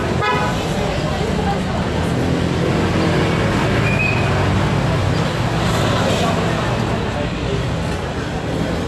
Soundscapes > Urban
Camp John Hay - General Ambience 2
This audio recording is included in the Camp John Hay Sounds Collection for the General Ambience Series pack. This recording, which immerses listeners in an authentic and richly textured soundscape, was done at Camp John Hay, a historic, pine-forested former U.S. Military Base in Baguio, Philippines, which has now been converted into a popular mixed-use tourist destination. The recording was made with a cellphone and it caught all the elements of nature and humans present at the site, such as the gentle rustling of pine needles swaying with the wind, birds calling from afar, visitors walking on gravel pathways, conversations being discreetly carried out, leaves flapping from time to time, and the quiet atmosphere of a high-up forested environment. These recordings create a very lifelike atmosphere that is very wide in usage from teaching to artistic work, and even in the background to just relaxing.
ambience, atmospheric, audio, background, cinematic, design, destination, environment, environmental, forest, game, immersive, location, mixed-use, mobile, natural, nature, outdoor, pine, quiet, recording, scenic, site, sound, sounds, tourist, trees